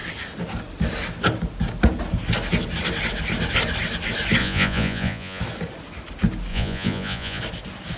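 Hands rolling and pressing a soft ball of jam-filled bread dough on a wooden cutting board: faint rubbing and brushing, busiest from about two to five seconds in, with a few soft taps.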